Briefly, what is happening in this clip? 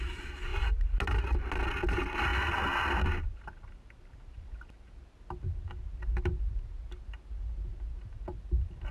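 Canoe on the water.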